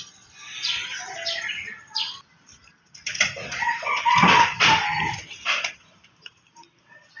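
Small birds chirping in short high notes, then a chicken's loud call for about two and a half seconds midway, then quiet with a few faint chirps near the end.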